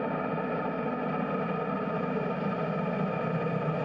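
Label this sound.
steam locomotive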